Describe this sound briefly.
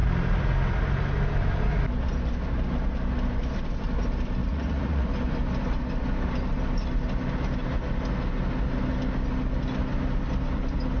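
Dump truck engine running steadily with a low, even hum.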